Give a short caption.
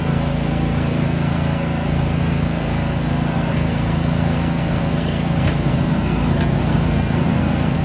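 Steady low mechanical hum holding a constant pitch throughout, from a motor running nearby.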